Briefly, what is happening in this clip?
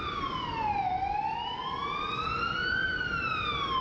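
Emergency vehicle siren wailing.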